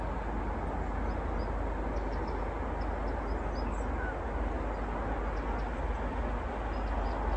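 Steady outdoor background rush, heaviest in the deep lows, with faint short bird chirps and calls scattered through.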